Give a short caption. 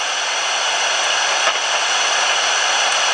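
Daubenton's bat echolocation calls made audible through a bat detector: several bursts of rapid clicking, like a machine gun, over a steady hiss.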